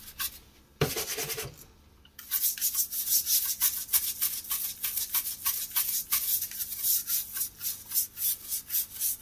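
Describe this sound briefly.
Brush scrubbing tile grout in quick, repeated back-and-forth strokes, working off the top discoloured layer.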